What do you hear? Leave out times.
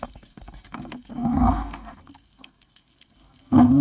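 Irregular bursts of rushing water and knocks picked up underwater, some starting suddenly, with quiet gaps between them, as a spearfisher works a speargun and a speared gilthead sea bream among the rocks.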